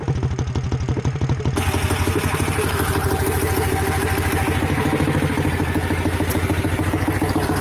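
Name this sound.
mini bike engine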